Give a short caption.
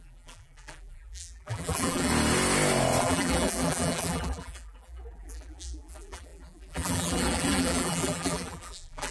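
A Romet Komar 232 moped's small two-stroke engine being pedal-started.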